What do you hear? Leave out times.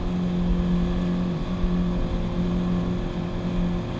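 Motorboat engine running steadily at speed while towing a tube, a constant drone over the rush of water and wind.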